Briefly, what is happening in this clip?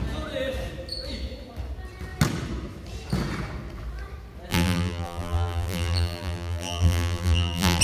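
Badminton doubles play in a large gym hall: rackets striking a shuttlecock in sharp cracks at irregular intervals, with shoes squeaking and thudding on the wooden court floor. Players' voices are heard among the hits.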